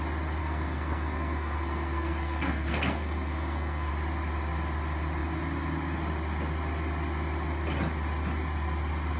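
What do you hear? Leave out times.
Kobelco SK135SR excavator's diesel engine running steadily under load, its note shifting in steps as the hydraulics work the arm and bucket through broken concrete.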